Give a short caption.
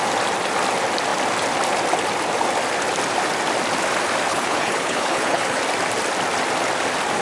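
Rushing river water flowing over rocks: a steady, even noise that does not change in level.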